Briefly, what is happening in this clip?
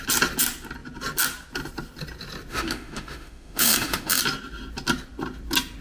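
Hand work on an Instant Pot pressure sensor.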